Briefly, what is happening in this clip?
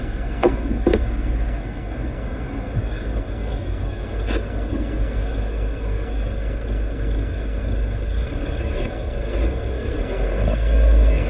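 Plastic clicks and knocks from the cabin (pollen) filter and its housing being handled behind the glovebox.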